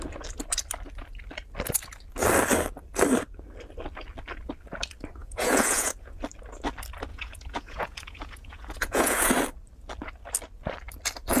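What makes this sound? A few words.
eating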